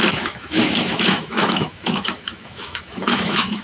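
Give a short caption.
A soft 10B graphite pencil shading on paper.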